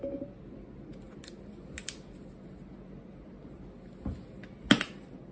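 Scattered small clicks and taps from a plastic spice container being handled and shaken over a pot of mashed potatoes, with one louder knock about four and a half seconds in.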